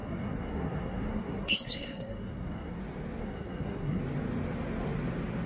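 Pet lovebird giving a quick burst of loud, shrill chirps about one and a half seconds in, then one short chirp near the end, over a steady low background rumble.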